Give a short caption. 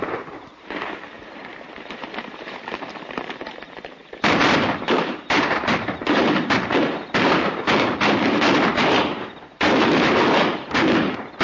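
Film soundtrack gunfight.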